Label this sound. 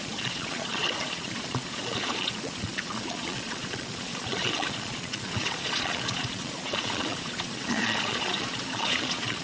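water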